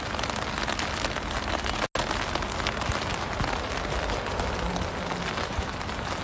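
Steady rain falling on wet paving, an even hiss with a brief dropout about one and a half seconds in.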